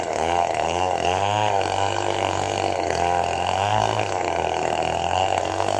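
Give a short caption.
Stihl 070 two-stroke chainsaw cutting into a dead buri palm trunk, its engine pitch wavering up and down under load.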